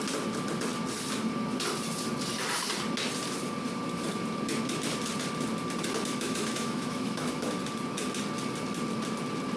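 Steady running of bakery machinery with a constant high whine, with irregular light clicks and knocks throughout.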